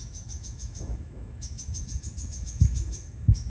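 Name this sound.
animal call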